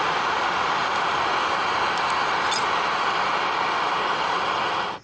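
Fire-Maple backpacking canister stove with its gas valve open, propane hissing out of the burner in a steady loud rush, then cutting off abruptly about five seconds in as the valve is turned down to off.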